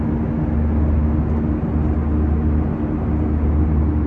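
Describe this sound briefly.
Loud, steady airliner cabin noise from the jet engines.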